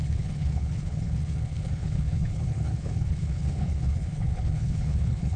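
A steady low background rumble, even in level, with a faint steady whine above it.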